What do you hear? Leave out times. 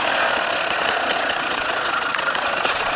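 Enduro motorcycle engine revving up and down in bursts as it is ridden over rough trail.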